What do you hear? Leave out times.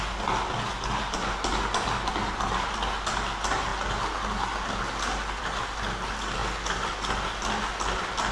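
Wire whisk beating a batter of curd, oil and sugar in a stainless-steel bowl: the wires click and scrape against the metal in a quick, steady rhythm as the mixture is blended smooth.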